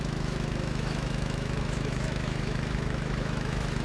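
An engine running steadily at constant speed, an even low mechanical drone.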